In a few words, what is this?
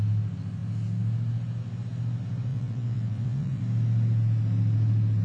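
motor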